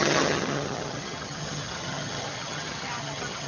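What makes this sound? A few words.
firecracker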